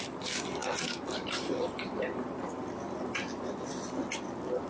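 Disposable plastic gloves crinkling and rustling as hands tear apart a piece of braised meat: a run of short, irregular crackles, thickest near the start and about a second in.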